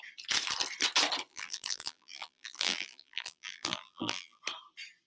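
Foil trading-card pack being torn open and crinkled, then the stack of cards inside being flicked through one by one with short, sharp clicks.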